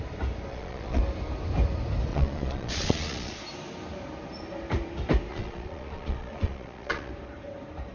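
JR 213 series 5000 electric train passing through a station. Its wheels clack over the rail joints above a low rumble, and a short hiss sounds about two and a half seconds in.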